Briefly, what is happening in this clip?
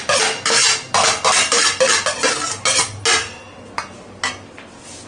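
A utensil scraping cooked rice off a plate onto a pan of layered biryani rice.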